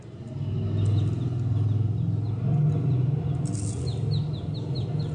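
Baby chicks peeping: short, high peeps, each falling in pitch, coming quickly at about five a second in the second half, over a low steady hum.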